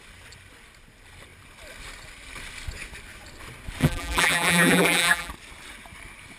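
Water rushing and a body sliding through an enclosed plastic water-slide tube, heard close up. About three and a half seconds in there is a sharp knock, then a loud splash lasting about a second as the rider shoots out into the pool, after which the water washes quietly.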